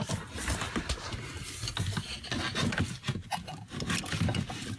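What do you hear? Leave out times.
Handling noise from unplugging wiring connectors and working a plastic interior fuse panel loose under a truck's dashboard: irregular plastic clicks, knocks and rustling.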